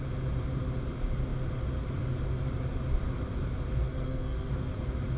workum, het zool: in front of marina building - the city, the country & me: outside ventilation of marina building
the city, the country & me: august 1, 2012